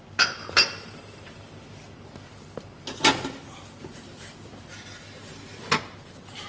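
Hands mixing flour and oil in a plastic mixing bowl: faint handling with a few sharp knocks and clinks against the bowl, the loudest about half a second in, then again around the middle and near the end.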